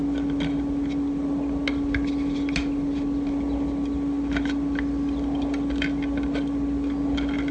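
Light, irregular clicks and taps of hard plastic as a 3D-printed maze sphere and its ring are turned in the hands, with one sharper click about two and a half seconds in. A steady low hum runs underneath and stops at the very end.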